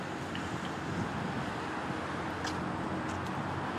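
Steady road traffic noise with a low engine hum underneath and a few faint clicks.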